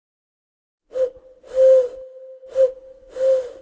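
Four breathy, hoot-like notes, all at the same steady pitch, starting about a second in. The first and third are short, the second and fourth longer. A faint held tone runs between them and fades after the last.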